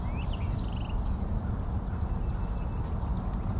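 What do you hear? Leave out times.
Footsteps walking over dirt and grass, under a low steady rumble on the microphone.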